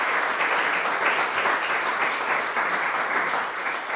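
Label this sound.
audience applause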